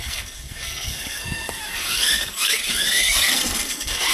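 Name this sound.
RC car motor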